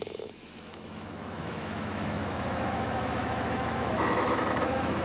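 Engine of a turf utility vehicle carrying a spray tank, running steadily and growing louder as it drives closer. A quick run of light clicks comes at the very start.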